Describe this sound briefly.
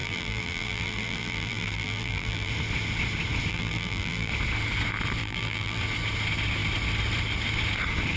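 Motorboat engine running steadily at towing speed with water rushing in the wake and some wind on the microphone.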